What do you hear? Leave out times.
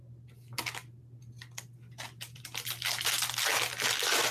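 Foil wrapper of a Bowman Chrome baseball card pack being handled: scattered small crinkles and ticks.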